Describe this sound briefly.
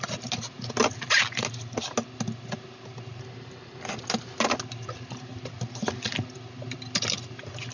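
Steel ruler and craft knife being handled on a cutting mat: scattered metallic clinks and scrapes as the ruler is set down and shifted and the knife cuts leather along it, in several short clusters, over a low steady hum.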